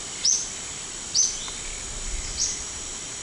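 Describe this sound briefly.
Forest ambience: a steady, high-pitched insect drone.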